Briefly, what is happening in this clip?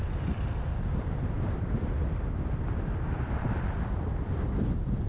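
Wind buffeting a car-mounted camera's microphone, over the steady low rumble of a car driving at town speed.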